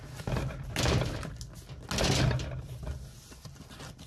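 A box and its packing being handled and opened on a table, with two loud rustling, scraping bursts about one and two seconds in.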